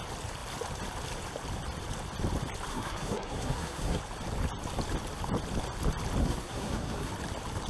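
Wind buffeting an action camera's microphone on a kayak on open, choppy water, a low rumble that comes in gusts and is strongest around the middle and near the end.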